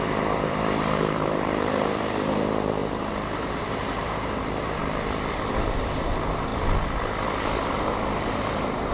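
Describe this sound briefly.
Cessna T206H Turbo Stationair's turbocharged six-cylinder engine and propeller running steadily at low taxi power.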